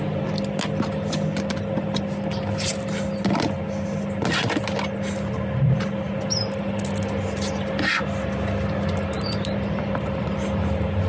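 Small metal parts of a bicycle rear derailleur clicking and tapping as it is reassembled by hand: a jockey wheel, bolts and a small tool handled, about five separate clicks with the sharpest near the middle, over a steady low hum.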